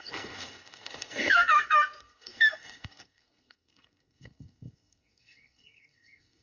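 Hunting dog yelping at an animal's burrow: a quick run of four or five high yelps, each falling in pitch, and one more a moment later, over rustling of dead leaves.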